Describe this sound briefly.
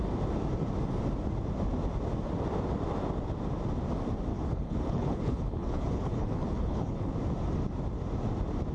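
Steady wind rush on a helmet-mounted microphone while riding a Honda CBR500R at road speed, with its two-cylinder engine running beneath.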